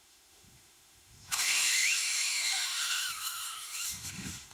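A bloated elephant carcass venting gas built up by decomposition through a cut in its distended belly. A sudden loud hiss begins about one and a half seconds in, with high squealing glides over it, and a low rumble joins near the end.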